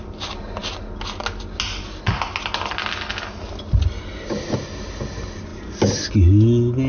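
Light clicks and taps of tools and PVC fittings being handled under a kitchen sink, then near the end a held, steady hummed note from a man's voice.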